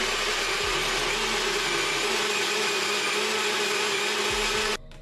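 Personal bullet-style cup blender running steadily at full speed, blending a thick shake, then cutting off abruptly about four and a half seconds in.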